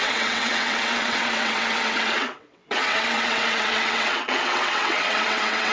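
Prestige mixer grinder motor running at speed with its small stainless steel jar, dry-grinding raw rice into rice flour. There is a brief gap about two and a half seconds in, and the grinding then carries on.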